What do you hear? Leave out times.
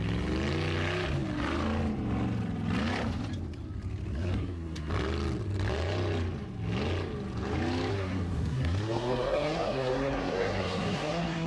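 Formula Offroad buggy engine idling.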